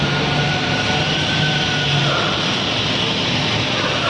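Four-axis mold CNC router running, its high-speed spindle giving a steady whine over a loud, even hiss. The whine fades about halfway through and returns near the end.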